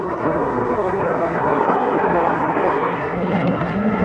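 Fighter jet engine noise, a steady rush, as the jet takes off and climbs away.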